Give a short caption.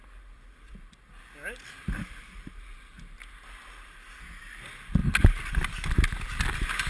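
Ice hockey skates scraping and carving on the ice, with sharp clicks of sticks and pucks in a rink.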